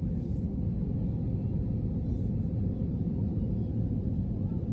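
Steady low rumble of an Airbus A321's engines and rushing air, heard inside the passenger cabin during the climb after takeoff.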